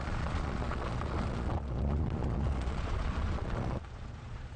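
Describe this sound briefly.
Tyres of a Mercedes-Benz EQC 400 electric SUV rolling over a dusty gravel road, a steady gritty rush.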